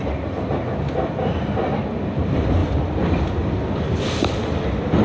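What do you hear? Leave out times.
Subway train pulling out of a station and picking up speed, heard from inside the car: the wheels rumble on the rails and grow louder as the train enters the tunnel.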